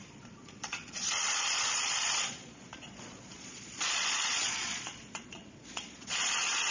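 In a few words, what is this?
cordless drill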